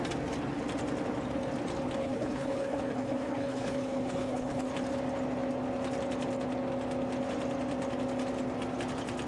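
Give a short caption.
Volvo B9R coach's engine heard from inside the passenger cabin, pulling away and working up through the gears.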